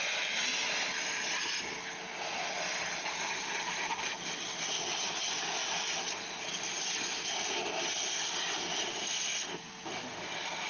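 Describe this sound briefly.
Wet/dry vacuum cleaner running as a blower, its motor humming steadily under a rush of air from the hose as it blows dust out of a desktop computer case.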